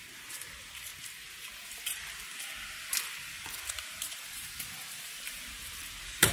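Footsteps crunching in fresh snow over a steady crackly hiss, with one sharp knock about six and a half seconds in.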